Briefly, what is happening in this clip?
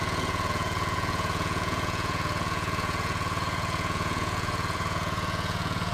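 Engine of a Belarus 09N walk-behind tractor running steadily under load as it pulls a plough through the soil. It grows gradually louder over the stretch.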